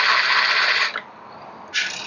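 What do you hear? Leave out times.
Cordless Ridgid drill backing out a Phillips screw from the grinder's gearbox housing.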